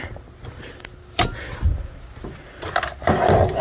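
Knocks and clicks of cordless-tool battery packs and tools being picked up and handled: one sharp knock with a thump about one and a half seconds in, and a cluster of clicks near the end.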